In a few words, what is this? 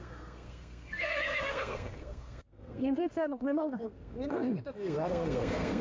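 water gush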